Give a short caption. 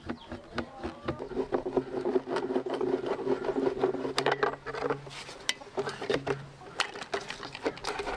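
A knife scraping and cutting into PVC pipe in many short, repeated strokes.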